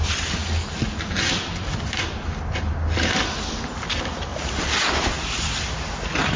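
Wooden casing trim being handled and shifted on a concrete floor: several short scrapes and light knocks, a second or two apart, over a low steady hum.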